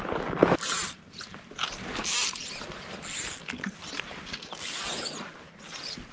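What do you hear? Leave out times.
Fly line being stripped in by hand through the rod guides.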